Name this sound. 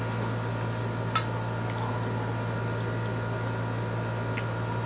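hum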